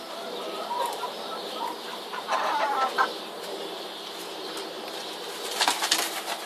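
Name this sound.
chicken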